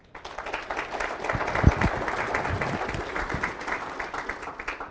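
Audience applauding. It starts about half a second in and dies away near the end.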